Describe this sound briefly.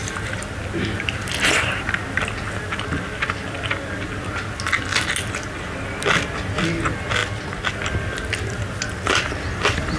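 Close-up eating sounds: a person chewing mouthfuls of dal and rice eaten by hand, with frequent short, irregular smacks and clicks of the mouth, and fingers working the rice on the plate.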